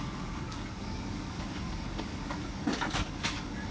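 Steady low drone of a Boeing 777-200LR airliner cabin in flight. About three seconds in, three quick crackling snaps of a paper menu page being turned.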